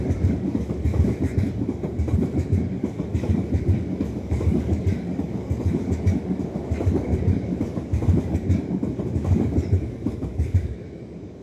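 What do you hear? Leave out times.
A Class 66 diesel locomotive passing at speed with a long train of cement tank wagons.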